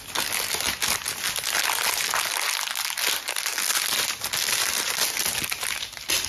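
Plastic packaging bags crinkling and rustling as hands handle the bagged parts of a new standing fan, in a steady run of irregular crackles.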